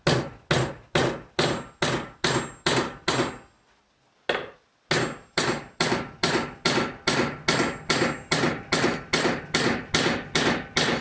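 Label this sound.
hammer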